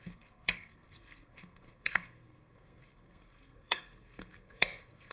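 Metal fork clinking against a ceramic bowl while mixing raw minced-meat filling with chopped onion and peppers: four sharp clinks at uneven intervals, otherwise fairly quiet.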